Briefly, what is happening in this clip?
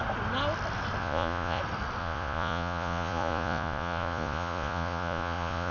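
Steady outdoor background noise of distant road traffic, with faint voices of people talking through it.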